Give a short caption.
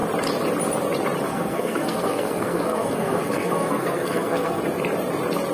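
Chicken curry bubbling steadily at a simmer in an open aluminium pressure-cooker pot, with small pops scattered through it.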